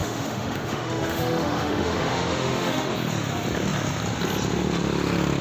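A motor vehicle engine running nearby, its pitch shifting up and down in the middle, then growing louder and steadier near the end.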